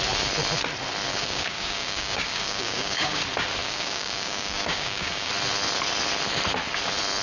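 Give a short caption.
Hand hoes striking dry earth and stones during manual digging.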